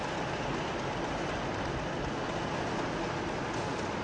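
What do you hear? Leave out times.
Diesel locomotive running with a steady loud noise.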